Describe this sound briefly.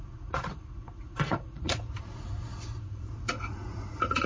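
Handling noise from repair work on an Instant Pot Duo base: a series of sharp clicks and knocks of plastic and metal as wire connectors and a screwdriver are worked.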